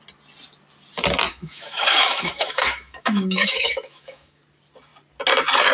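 Metal fork clinking and scraping against a glass plate, in several short spells with a few sharp clicks, mixed with the crinkle of banana leaves as a steamed suman (sticky rice cake) is unwrapped and cut.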